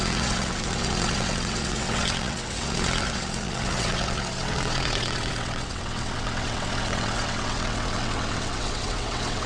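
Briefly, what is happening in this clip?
A 45 hp utility tractor's diesel engine runs steadily while carrying a round hay bale on its front loader.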